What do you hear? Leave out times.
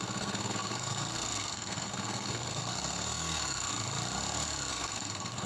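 Honda CG125's air-cooled single-cylinder pushrod four-stroke engine idling with its silencer blocked, so its mechanical clatter is heard rather than the exhaust.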